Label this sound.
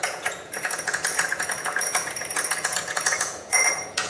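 spoon stirring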